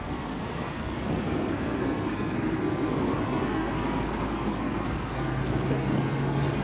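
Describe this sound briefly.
Steady rumbling noise of riding a bicycle along a paved path.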